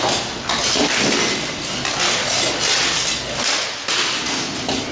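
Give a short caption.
Rattan weapons striking shields and armour in SCA armoured sparring: an irregular run of sharp knocks and thuds with metallic clanks, echoing in a large hall.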